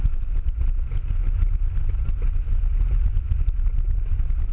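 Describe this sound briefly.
Ford Mustang Boss 302's V8 and road noise heard from inside the cabin while lapping a wet track: a loud, steady low rumble.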